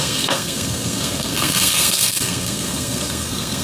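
Two short clicks about half a second apart as porcelain nativity figurines knock together while being handled, then a brief rustle about two seconds in.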